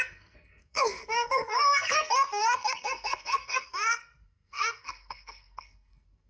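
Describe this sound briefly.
Baby laughing: high-pitched giggles and belly laughs in bursts, with short pauses between them.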